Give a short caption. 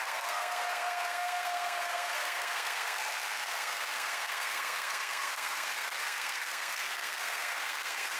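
Large audience applauding.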